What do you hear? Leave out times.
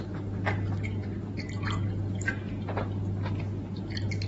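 Spatula pressing and scraping blended pomegranate pulp through a fine metal mesh sieve: faint, irregular wet squishes and small scrapes, with juice dripping into the jug below. A steady low hum runs underneath.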